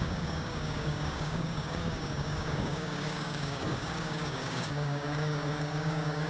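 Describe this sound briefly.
A drone's electric motors and propellers whir close to the microphone, their pitch wavering up and down as the drone fights a gusty wind that buffets the mic.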